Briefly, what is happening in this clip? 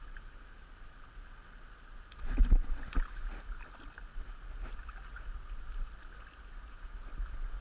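Shallow river water running over stones.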